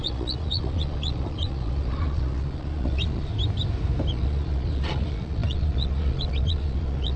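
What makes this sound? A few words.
chicks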